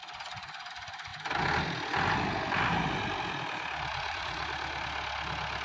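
Ford 5880 tractor's diesel engine working under load as the tractor shoves and drags a tree with its front implement. The sound is thin at first, then the engine comes in loud about a second in and runs on steadily.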